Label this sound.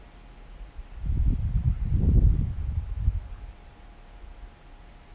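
wind, water splash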